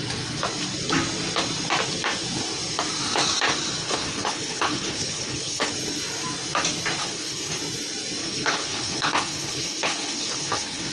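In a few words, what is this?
kitchen sounds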